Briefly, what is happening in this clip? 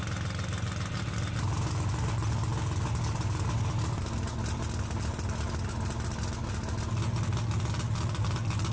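Drag race car's engine idling steadily, with rapid even firing pulses.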